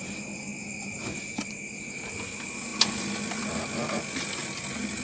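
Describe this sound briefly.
Freezer compressor running in a small refrigerator, a low steady hum under a steady high-pitched tone.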